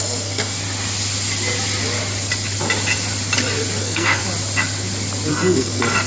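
Diced meat sizzling on a flat-top steel griddle, with metal spatulas scraping and clicking against the plate as it is stirred and chopped. The clicks come irregularly, about one a second, and there is a steady low hum underneath.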